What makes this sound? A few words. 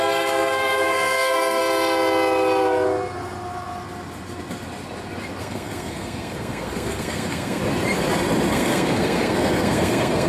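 freight train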